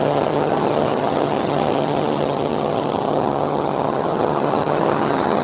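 Ocean surf breaking and washing up a sandy beach, a steady rush, with wind on the microphone.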